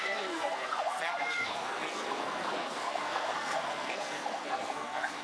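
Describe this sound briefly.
Surf breaking and washing up a sandy beach in a steady rush.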